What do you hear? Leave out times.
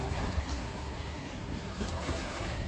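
Cars passing close by on a rain-wet street: tyre hiss and engine rumble swelling and fading with each pass.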